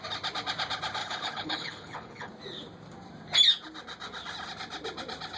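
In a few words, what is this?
parrot chicks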